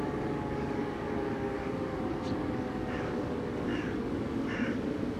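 E57 motor sirens winding down at the end of a fire-alarm tone, their pitch sinking slowly. About three seconds in, a bird gives three short harsh calls, just under a second apart.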